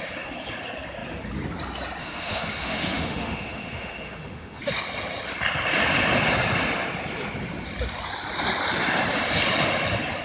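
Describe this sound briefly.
Sea waves breaking and washing onto the shore.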